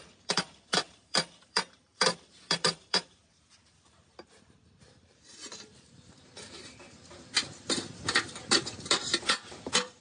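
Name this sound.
hammer on metal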